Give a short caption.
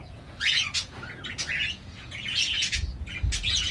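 Budgerigars chattering.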